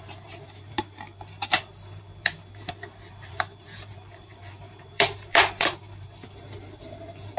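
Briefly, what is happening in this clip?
Plastic back cover of a Samsung Galaxy J3 (2016) smartphone being pressed onto the phone and snapped into place around its edges: a series of sharp clicks.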